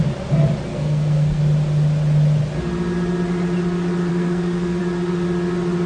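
Stepper motors of a CNC milling machine whining as its axes move: steady pitched tones that change pitch in steps, a lower tone starting about half a second in and a higher one about two and a half seconds in, with a couple of light clicks in between.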